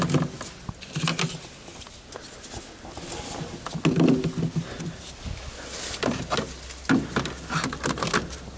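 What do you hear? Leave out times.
Sharp clicks and clacks of spring-loaded jump-starter battery clamps being opened and clipped onto car battery terminals, with cable-handling knocks.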